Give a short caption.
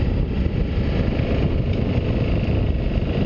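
Motorcycle engine running steadily while riding along a dirt track, with wind rumble on the microphone.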